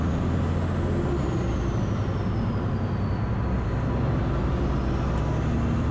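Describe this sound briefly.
A Caterpillar C15 Acert twin-turbo diesel in a 2011 Peterbilt 389 running steadily on the road. A faint high turbo whistle rises and falls several times over the engine's rumble.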